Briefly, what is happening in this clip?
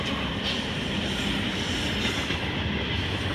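A CSX freight train's covered hopper cars rolling past, a loud, steady rumble and clatter of steel wheels on the rails. A steady high-pitched ring runs over it, with scattered clicks over the rail joints.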